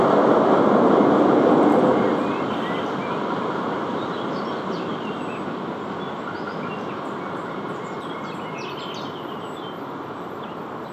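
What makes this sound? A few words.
train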